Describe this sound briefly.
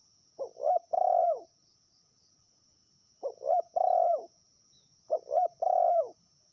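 Spotted dove cooing.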